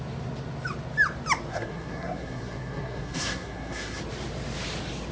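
Four-week-old puppy giving three or four short, high squeaks about a second in, the last two the loudest.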